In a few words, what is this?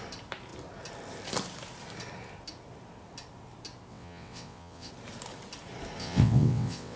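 ticking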